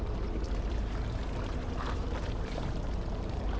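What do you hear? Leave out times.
Steady rumble aboard a small fishing boat at sea: the boat's engine running with a faint hum, water washing along the hull, and a few light clicks.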